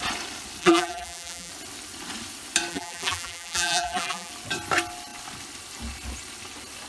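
A metal spoon scraping and knocking against the inside of an aluminium cooking pot several times, the pot giving a short metallic ring after each stroke. Under it, the chicken pieces sizzle gently in their oil.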